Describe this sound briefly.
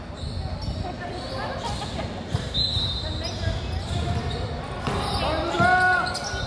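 Indoor basketball game: a basketball bouncing on a hardwood court with players' footsteps, under shouting voices of players and spectators that echo around the gym hall.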